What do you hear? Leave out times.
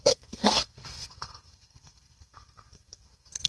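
Scattered gritty scrapes and rustles of gloved hands and a tool working damp sand while shaping a mould for a mini bonsai pot.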